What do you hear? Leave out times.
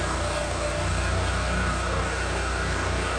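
Cub Cadet zero-turn mower engine running steadily just after starting, while the lap bars drive the jacked-up rear wheels to bleed air from the hydrostatic transmissions.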